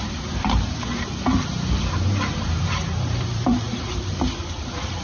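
Wooden spatula stirring chicken pieces in a frying pan, scraping and knocking against the pan about six times, over a steady sizzle of frying.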